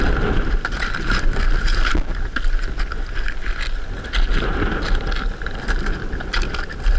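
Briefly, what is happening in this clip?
Strong wind buffeting the camera's microphone, a deep rumble that rises and falls in gusts.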